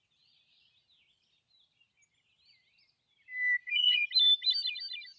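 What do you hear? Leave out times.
Hermit thrush singing.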